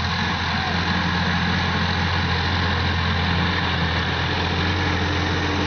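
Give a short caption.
Sonalika DI-50 RX tractor's diesel engine running steadily under load while driving a rotary tiller through dry soil.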